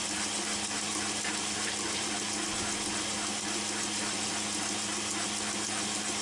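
Laser engraver running while it etches a glass turning on a rotary attachment: a steady machine hum with a stream of faint ticks, and one sharper click shortly after the start.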